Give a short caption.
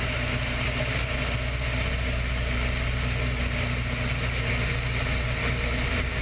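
Open-cockpit biplane's radial engine running steadily in flight, with wind noise from the slipstream over the wing-mounted camera.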